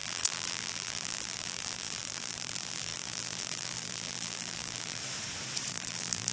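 Steady rain falling on a wet street, an even hiss with a few sharper ticks of single drops, the clearest just under half a second in.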